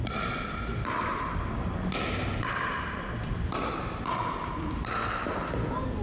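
A pickleball rally: paddles strike a hard plastic ball with sharp, hollow pops, about eight hits spaced roughly half a second to a second apart. Each pop echoes briefly in a gymnasium.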